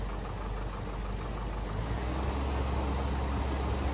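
Tractor diesel engine running steadily, growing heavier and louder about two seconds in.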